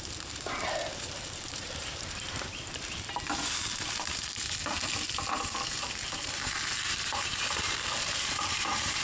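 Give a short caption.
Food sizzling in a frying pan over a campfire.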